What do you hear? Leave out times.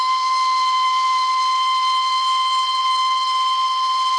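Steam whistle of a Darjeeling Himalayan Railway B-class steam locomotive, blown in two long, steady blasts.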